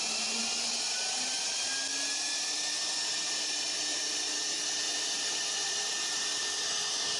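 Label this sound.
CNC spindle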